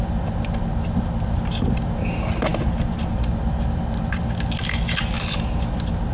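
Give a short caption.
Hands handling a plastic RC radio transmitter and its battery pack: scattered light clicks and knocks.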